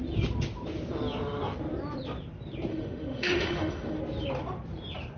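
Birds in the pen calling, soft cooing and short falling chirps, with a single sharp knock about three seconds in.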